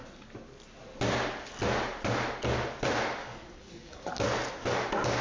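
A toddler slapping her hands on a plastic high-chair tray: a run of irregular loud smacks starting about half a second in, coming faster near the end.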